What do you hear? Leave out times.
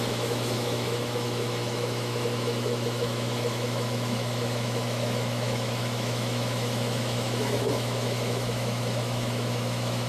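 Steady low hum with a light hiss from aquarium equipment such as a filter or pump running.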